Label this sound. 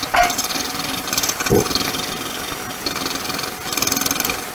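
pencil on paper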